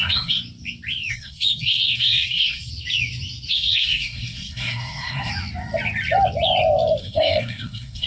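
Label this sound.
dove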